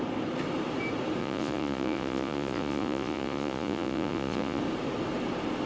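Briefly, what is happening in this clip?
Steady, loud rushing drone of machinery or moving air, even throughout, with a few faint small clicks of hand tools on metal.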